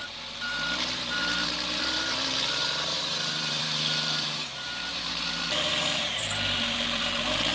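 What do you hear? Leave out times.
Heavy military trucks' diesel engines running and revving, the pitch shifting up and down.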